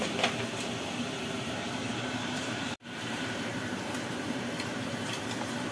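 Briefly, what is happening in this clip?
Soy-based braising liquid with pork trotters bubbling and sizzling in a steel wok on the stove, as a steady hiss over a low hum.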